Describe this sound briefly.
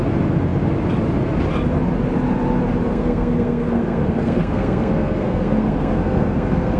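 Volvo B7TL double-deck bus heard from inside the lower deck on the move: its seven-litre straight-six diesel and ZF automatic driveline running loudly over a steady rumble of road and body noise, the engine note climbing and dropping back several times.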